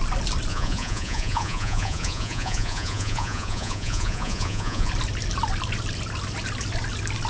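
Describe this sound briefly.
Electric hand mixer running, its wire beaters whisking raw egg and sugar into a liquid batter: a steady low motor hum under the wet, crackly swish of the beaters in the liquid.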